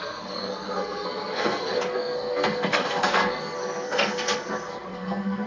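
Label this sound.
copier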